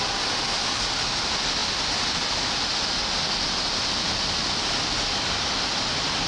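Distant Embraer E175 jet with its two GE CF34-8E turbofans at takeoff thrust, heard as a steady, even rushing noise with no rise or fall as it starts its takeoff roll.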